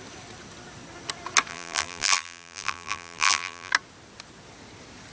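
.303 bolt-action rifle's bolt being worked by hand: a string of sharp metal clicks and clacks over about three seconds, the loudest a little over one and a half and about three seconds in.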